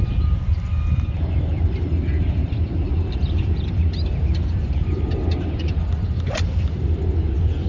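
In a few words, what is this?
golf club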